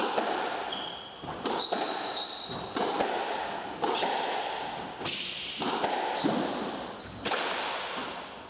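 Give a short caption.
Squash rally.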